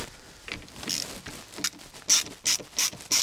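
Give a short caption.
Ratcheting screwdriver backing out Phillips screws from a lock plate.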